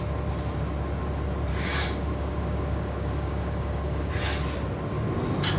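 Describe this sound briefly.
Interior of a Nova LFS city bus on the move: its Cummins diesel engine running under steady road noise, with scattered clicks and rattles from the body and fittings.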